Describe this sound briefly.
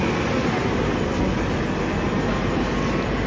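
Cabin noise inside a moving Scania articulated bus: a steady drone of engine, drivetrain and road.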